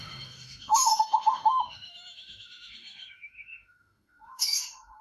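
Zebra dove (perkutut) cooing. A quick run of about four or five short coos comes about a second in, and one longer coo follows near the end.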